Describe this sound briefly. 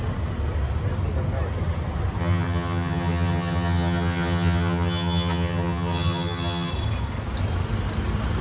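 Steady low rumble of city street traffic, with indistinct voices and a few short high tones over it.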